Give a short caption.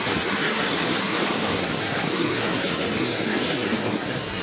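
Surf and wind.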